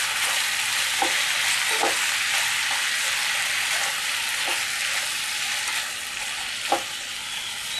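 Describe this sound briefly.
Sliced pork sizzling as it fries in oil in a pan.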